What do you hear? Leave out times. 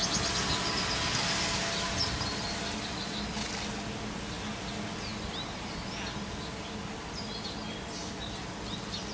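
Small birds chirping in short repeated calls over a steady low background rumble.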